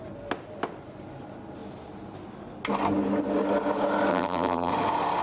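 Bench drill press running with a steady mechanical hum from its motor and belt drive on stepped pulleys. It gets suddenly louder about two and a half seconds in. A few sharp clicks come near the start.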